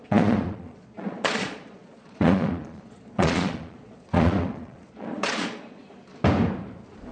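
Slow, steady marching beat of a Passion procession's Roman soldiers: one sharp strike about every second, each echoing briefly before the next.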